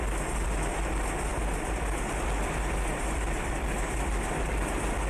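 Steady road and engine noise of a car driving at highway speed, heard inside the cabin: a loud, deep rumble with an even hiss above it.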